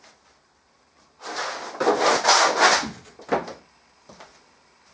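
Rough scraping and rubbing on a painted board, in a long stretch of strokes starting about one and a half seconds in, then one shorter scrape about a second later.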